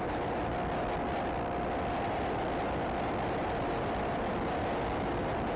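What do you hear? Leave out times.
Motorcycle engine running steadily at cruising speed, mixed with wind and road rush, recorded very loud.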